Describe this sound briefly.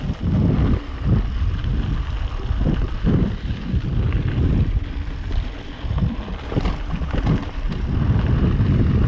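Wind rushing over the microphone and tyre noise on a dry dirt trail as a Yeti SB5 mountain bike rolls along at speed, with short clicks and rattles from the bike over bumps.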